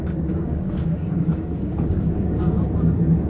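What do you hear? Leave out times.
Bus engine and road noise heard from inside the cabin while climbing a hill road.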